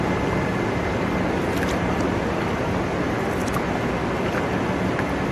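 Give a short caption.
Steady rush of water from a large waterfall and the river around the kayak, with a low steady hum underneath and a few faint scattered ticks.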